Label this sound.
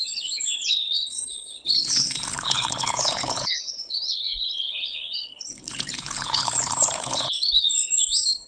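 water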